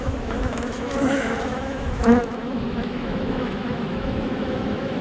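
A colony of Italian honey bees (Apis mellifera ligustica) buzzing over an open hive, a steady hum that swells briefly a little past halfway through.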